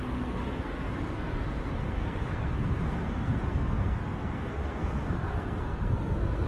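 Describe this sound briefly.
Steady hum of a London double-decker bus standing at a stop, over the even hiss of traffic and tyres on a wet road.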